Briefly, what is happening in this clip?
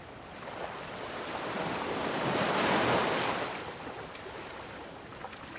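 Surf.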